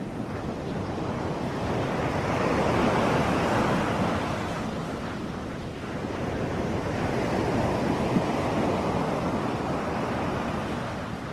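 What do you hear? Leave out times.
Ocean surf.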